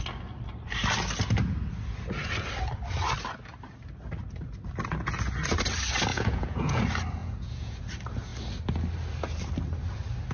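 Clothing and body scraping and rubbing along the floor as a person crawls under a car, in several rustling bursts with a few faint knocks.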